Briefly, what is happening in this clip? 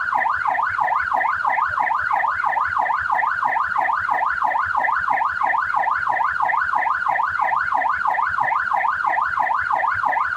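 Australian police car siren in yelp mode: a loud, continuous rapid up-and-down wail repeating at an even pace without a break.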